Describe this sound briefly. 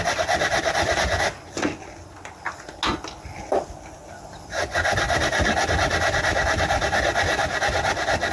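A carrot grated on a flat hand-held metal grater.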